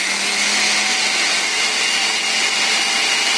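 Food processor running steadily, puréeing silken tofu into a smooth mix: an even whir with a thin, steady motor whine.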